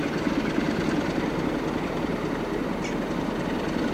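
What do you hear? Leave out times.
CFR Class 60 diesel-electric locomotive pulling a passenger train out of a station.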